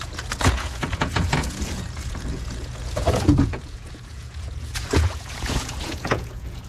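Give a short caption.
Seawater pouring and dripping off a wet crab net as it is hauled into a small boat, with several knocks and splashes.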